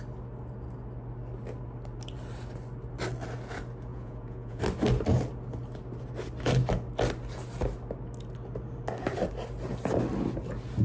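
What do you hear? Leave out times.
A package being opened by hand: irregular scraping and rustling of packaging with several sharp clicks and knocks.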